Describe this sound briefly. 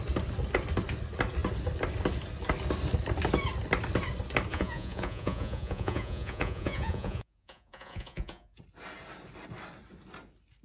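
Hand-cranked cast-metal meat grinder turning, its auger crushing a frozen ice pop and forcing it through the plate: a steady crunching, crackling grind with two short breaks.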